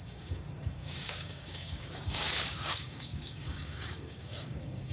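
Steady high-pitched chorus of night insects trilling in the forest, with a brief rustling noise about two and a half seconds in.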